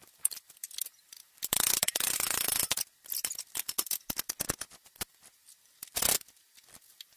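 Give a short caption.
Scrapes, rustles and clunks of a sheet-metal frame patch being handled and set against the van's frame.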